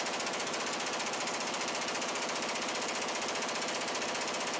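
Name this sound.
machine gun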